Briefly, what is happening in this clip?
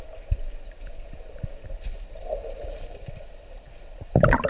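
River water heard through an underwater camera.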